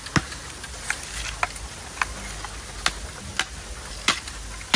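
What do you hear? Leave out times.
Axe striking a wooden stake planted in the ground.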